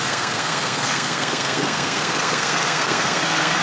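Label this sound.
road traffic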